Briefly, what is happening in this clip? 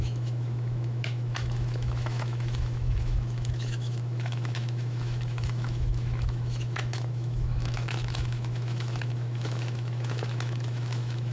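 Bars of reformed gym chalk crushed by hand: scattered crunchy, glassy cracks and crumbling.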